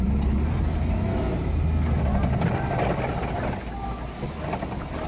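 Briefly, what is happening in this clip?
Car engine labouring at low speed on a rough, sandy dirt track, heard inside the cabin, with the body and interior jolting and rattling over the ruts.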